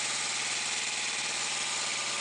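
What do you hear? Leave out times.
A semi truck's auxiliary power unit, a small diesel engine, idling steadily with no change in speed.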